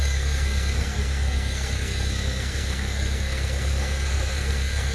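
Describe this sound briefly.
A vehicle engine idling steadily, a constant low rumble, with faint spectator voices underneath.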